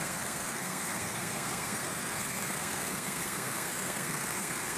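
Shallow river water rushing and splashing over rocks in small cascades, a steady, even rush.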